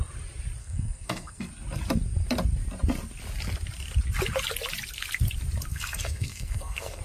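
Water splashing and dripping as a fish landing net is moved through the shallows, with a few sharp knocks in the first half and a splashier stretch a little past the middle, over a low rumble of handling noise.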